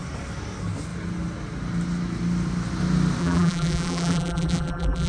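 Low engine drone from a motor vehicle that grows steadily louder.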